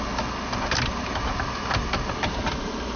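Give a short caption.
Sharp clicks and light rattles of a car stereo head unit's metal case and its plastic wiring connectors being handled while the RCA cables are connected.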